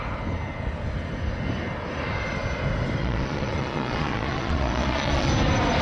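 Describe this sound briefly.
Cessna 510 Citation Mustang business jet on takeoff, its two Pratt & Whitney Canada PW615F turbofans growing steadily louder as it approaches and passes.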